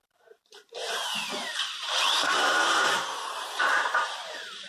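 Cordless drill-driver running for about four seconds, starting about half a second in, its motor pitch rising and falling as it tightens a small nut.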